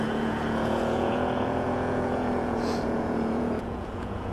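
Can-Am ATV's Rotax V-twin engine running at a steady pitch under throttle, then easing off suddenly near the end.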